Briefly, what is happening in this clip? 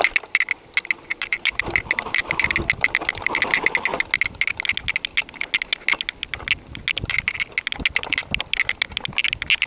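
Mountain bike rattling and clattering over a rough, rocky dirt trail.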